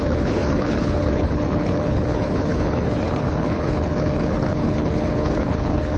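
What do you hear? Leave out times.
Yamaha R3 parallel-twin engine with a full aftermarket exhaust, pulling at high speed at nearly constant revs.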